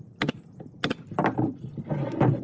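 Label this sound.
woodworking tools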